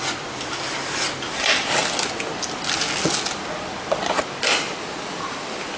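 Light swishing of a feather duster, then small objects being handled on a wooden desk, with two sharp clicks about one and a half seconds in and again near five seconds, and a few softer ticks between them.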